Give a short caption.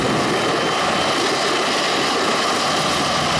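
An NH90 helicopter's twin Rolls-Royce Turbomeca RTM322 turboshaft engines run at ground idle with the main rotor turning, during the checks before taxi. The sound is a steady, loud turbine whine with a high-pitched tone over the rotor's low rumble.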